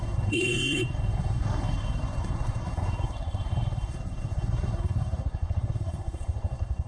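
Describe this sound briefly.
Motorcycle engine running at low speed with an even beat, with three short horn honks.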